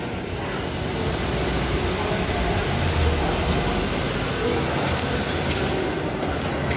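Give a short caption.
Steady rumbling background noise with a hiss.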